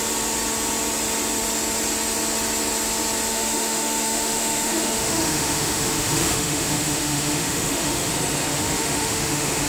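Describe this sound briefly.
SCR Comp SCR50M rotary screw air compressor running steadily, a hum with a few held tones over a steady hiss.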